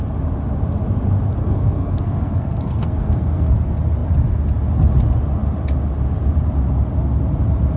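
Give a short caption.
Steady low rumble of a car driving, heard from inside the cabin: engine and tyre road noise, with a few light clicks.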